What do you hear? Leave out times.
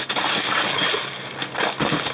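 Packaging rustling and crinkling as a diamond painting kit is unpacked by hand.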